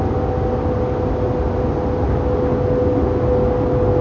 Grevenbroich, Germany - Garzweiler mine atmosphere at night, distant bleeping trains
The trains carrying coal from the mine to the nearby power stations bleep as they move. It is a stormy night and the sound come and goes in the wind.
1 November 2012, ~18:00